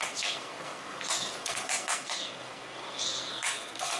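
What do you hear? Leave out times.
House sparrows pecking and fluttering at their own reflection in a mirror: irregular clusters of sharp taps of beaks on the glass.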